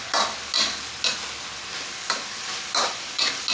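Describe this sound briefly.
Metal spatula scraping and clanking against a steel wok as minced pork and holy basil are stir-fried, over a steady sizzle.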